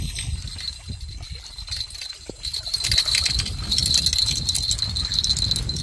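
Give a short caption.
A hooked fish is hauled out of the water and lands on the dry bank.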